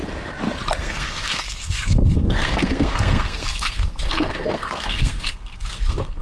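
Slotted ice skimmer scooping slush and ice chips out of a freshly drilled ice-fishing hole: irregular scraping, sloshing and dripping water, with a heavier knock about two seconds in.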